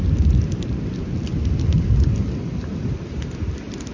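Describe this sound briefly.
Wind buffeting the microphone with a steady low rumble, over small, sharp, irregular crackles from a freshly lit kindling fire.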